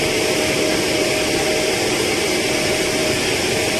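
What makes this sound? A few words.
machinery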